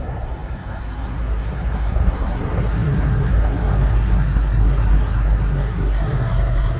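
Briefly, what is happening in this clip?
A motor vehicle passing by.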